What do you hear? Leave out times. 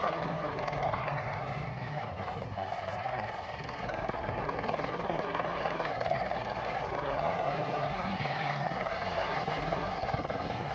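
AH-64 Apache attack helicopter flying past, its rotors beating steadily.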